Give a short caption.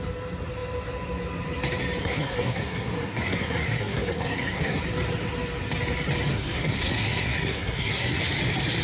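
Freight train of flat and container wagons rolling past, hauled by two electric locomotives.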